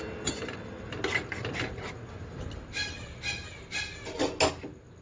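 A stirring utensil scraping and knocking against a metal pot as thick dal with jute leaves is stirred, in a run of short irregular scrapes that stop about four and a half seconds in.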